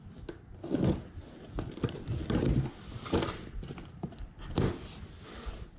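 A small cardboard box being cut open and its flaps torn back: a series of irregular scraping, tearing and crinkling sounds from the cardboard and packing tape, with a sharp click about four and a half seconds in as the loudest moment.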